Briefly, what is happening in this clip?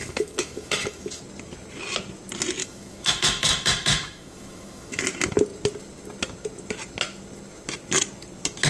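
Slotted metal spoon stirring potato salad in a ceramic bowl, clinking and scraping against the bowl.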